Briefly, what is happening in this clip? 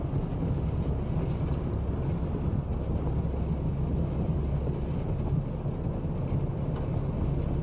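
Fishing boat's engine running steadily, a low rumble with a constant hum.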